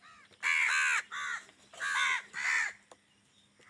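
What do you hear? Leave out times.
A flock of house crows cawing, harsh calls coming one after another and overlapping as they compete over food.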